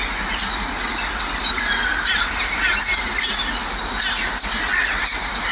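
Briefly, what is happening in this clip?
A flock of gulls calling, with many short calls scattered throughout over a faint, steady low background rumble.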